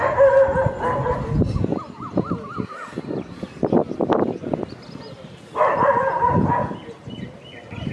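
A dog whining: two drawn-out whines about a second long, one near the start and one about five and a half seconds in, with a warbling whine and a few short sharp sounds in between.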